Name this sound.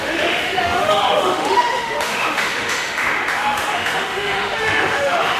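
futsal game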